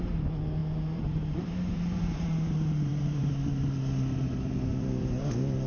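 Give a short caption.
Motorcycle engine running at a steady cruising pace as the bike rides along.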